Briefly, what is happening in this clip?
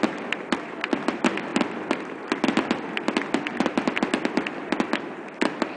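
Aerial fireworks going off in quick succession.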